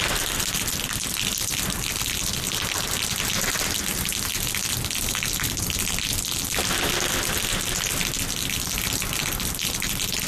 Harbour Rd, Seahouses, UK - broken guttering ...
broken guttering ... a gentle shower produces a steady flow ... bird call ... herring gull ... background noise ... lavalier mics clipped to baseball cap ...